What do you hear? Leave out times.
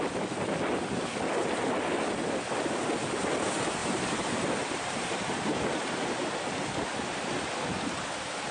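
Big ocean waves breaking and surf rushing, with wind buffeting the microphone: a steady, loud rushing noise.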